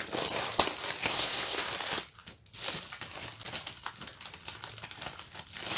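Plastic wrapping crinkling and tearing as it is pulled off a kit by hand, with a brief lull about halfway through.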